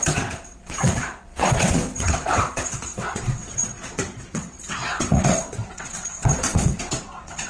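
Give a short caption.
A small terrier scrambling about on a hardwood floor: clicking claws, taps and scuffles.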